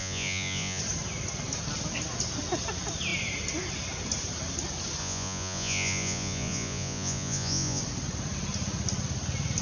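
Tropical forest ambience: a steady high insect drone threaded with quick ticks, short descending chirping calls every few seconds, and a low rumble underneath.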